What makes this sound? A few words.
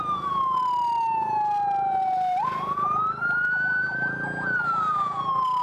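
siren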